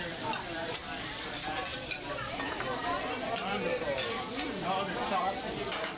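Food sizzling on a hot steel hibachi griddle, with the chef's metal spatula scraping and tapping against the steel in sharp clicks.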